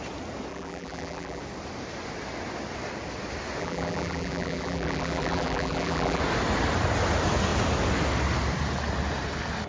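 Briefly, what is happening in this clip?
Vehicles driving through a flooded ford: rushing, splashing water with wind on the microphone, in several short clips cut together.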